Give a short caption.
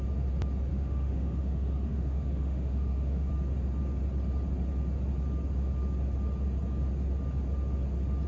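Airliner cabin noise on the approach to landing: a steady, loud low rumble of engines and airflow with a thin steady whine above it.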